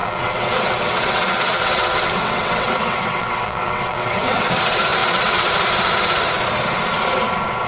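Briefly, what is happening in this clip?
Pillar drill press driving a nine-spindle multi-spindle drilling head under heavy load, its bits pressed into hard HDPE plastic without cutting through: the drill press lacks the horsepower for the job.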